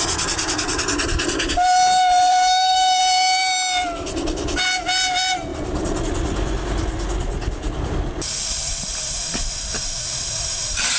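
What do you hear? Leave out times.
Homemade steam motorcycle: the steam engine running.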